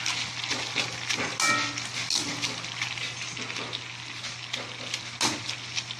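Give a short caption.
Sardine broth at a rolling boil in a metal wok, hissing and bubbling steadily under a heap of malabar spinach leaves.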